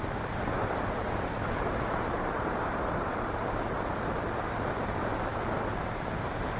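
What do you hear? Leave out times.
Light aircraft's propeller engine running steadily in level flight, a constant low drone under heavy wind rush on the microphone.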